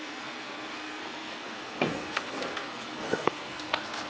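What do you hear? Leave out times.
Steady background hiss.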